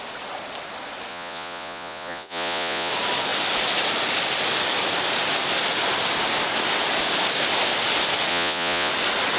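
Whitewater rapids of a mountain river rushing steadily. About two seconds in, the sound cuts to a louder, brighter roar of the rapid heard from a raft in the middle of the whitewater.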